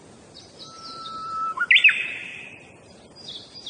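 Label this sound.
bird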